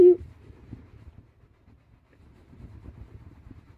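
A short laugh, then a fluffy towel rubbed vigorously over a head of hair to towel off lathered waterless shampoo: a faint, rough rustling that grows a little stronger near the end.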